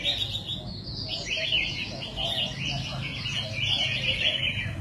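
Several caged red-whiskered bulbuls singing at once: a dense, unbroken chorus of overlapping high chirps and warbles, over a low murmur of voices.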